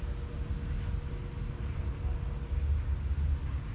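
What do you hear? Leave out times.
Outdoor rumble, mostly wind buffeting the microphone.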